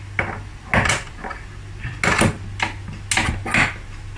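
Scattered light clicks and taps from a stand mixer being handled, its head, whisk attachment and stainless steel bowl, about seven irregular clicks over a faint steady low hum.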